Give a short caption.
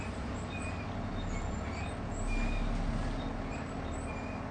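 Volvo B7RLE single-deck bus heard from inside the saloon: the rear diesel engine runs with a steady low drone under road noise as the bus travels and slows for a stop.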